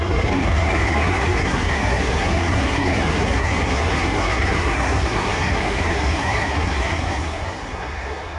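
Deutsche Bahn ICE high-speed electric train passing at speed on the line: a loud, steady rush of wheels on rails and air with a deep rumble underneath. It fades over the last couple of seconds as the end of the train goes by.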